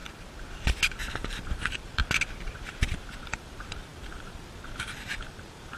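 Footsteps crunching and scuffing on a dirt trail, with a cluster of sharp, irregular knocks between about one and two and a half seconds in.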